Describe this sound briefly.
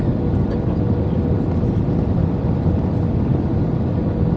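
Airbus A320-214 cabin noise on final approach: a steady roar of airflow and its CFM56 engines heard from a window seat over the wing, with a steady hum tone running through it.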